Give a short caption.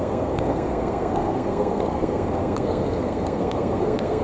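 Steady rush of river water under rainfall.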